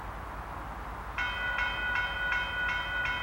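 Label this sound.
crossing bell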